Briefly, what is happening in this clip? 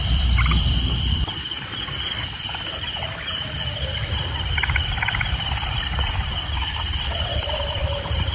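Night chorus of insects, crickets chirring steadily and high-pitched, with a frog giving short pulsed calls now and then.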